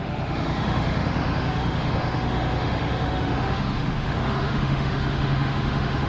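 Farm tractor engine running steadily under load as it tows a sailboat on a boat trailer. Its note settles into a steady drone about halfway through.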